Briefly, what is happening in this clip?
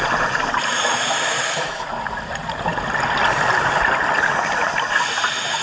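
Scuba diver breathing through a regulator underwater.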